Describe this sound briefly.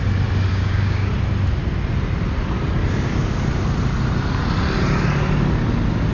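Motorcycle engine running under wind and road noise, heard from the bike itself amid town traffic.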